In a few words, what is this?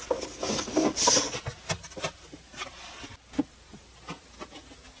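wood rubbing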